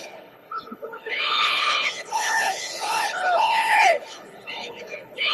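People watching a wrestling bout shouting: several loud, high-pitched yells, each lasting about half a second to a second, with short lulls between them.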